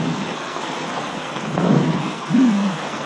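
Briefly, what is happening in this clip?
Steady rush of water from a pump jet spraying across the pond surface.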